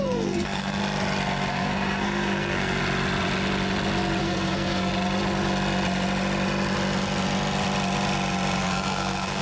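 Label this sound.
outboard motor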